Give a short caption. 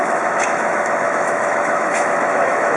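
Crane truck's diesel engine running steadily while its loading crane works, with a couple of faint clicks.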